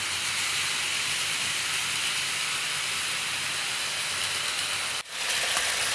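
00 gauge model trains running, a steady rumble and hiss of metal wheels on the rails and the locomotives' small electric motors, with freight wagons rolling behind. The sound breaks off for a moment about five seconds in, then carries on.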